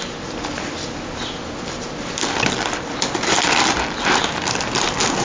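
Rustling and irregular light clicks of a crocheted cotton-yarn piece and its yarn being handled and turned over, starting about two seconds in and fading near the end.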